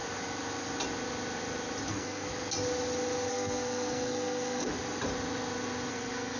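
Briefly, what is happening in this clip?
Sheet-metal machine's motor running with a steady hum, with a few sharp mechanical knocks and clicks.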